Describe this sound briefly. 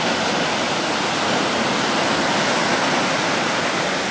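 Ocean surf breaking and washing up the beach: a steady, even rush of noise with no letup.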